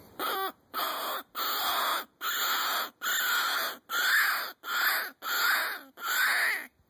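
Knight and Hale 'Shaft' predator call blown in a run of nine harsh cries, each about half a second long, to lure a fox. The first cry falls in pitch.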